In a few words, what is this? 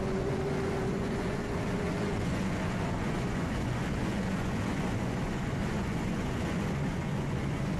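car engine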